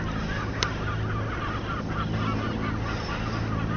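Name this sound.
flamingo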